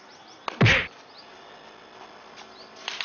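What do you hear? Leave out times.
Two short, loud swish-and-hit strikes, as of a wooden stick swung in a fight.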